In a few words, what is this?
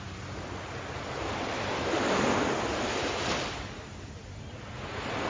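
sea waves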